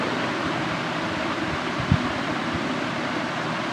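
Steady low hiss of background room and microphone noise, with one faint low thump about two seconds in.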